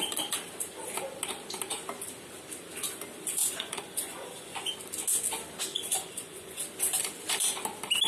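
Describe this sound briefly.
Caged European goldfinch giving a few short, faint chirps now and then, amid scattered soft clicks and taps.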